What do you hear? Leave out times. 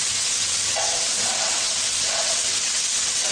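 Chicken and vegetable strips with freshly added shredded cabbage sizzling in a hot pan over medium-to-high heat, with a steady frying hiss.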